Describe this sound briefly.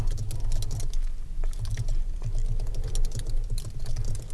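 Typing on a computer keyboard: an irregular run of key clicks, over a low steady hum.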